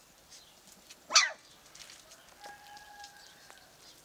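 A Finnish Lapphund puppy gives one short, sharp yelp about one and a half seconds in. About a second later there is a faint steady tone lasting about a second.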